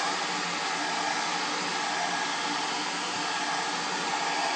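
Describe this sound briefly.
Hair dryer running steadily: a constant rushing blow with a faint motor hum underneath.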